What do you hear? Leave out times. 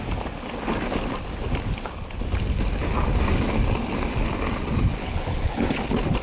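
Wind buffeting the microphone of a camera riding a mountain bike downhill, with the rumble of tyres and the bike's clatter over rough ground.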